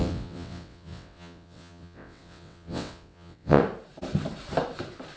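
Handling noise from a plywood boat-side panel with a wooden chine log screwed along its edge as it is held up and turned: a sharp knock just after the start, a brushing sound about two and a half seconds in, then the loudest knock, with light knocking and rubbing between.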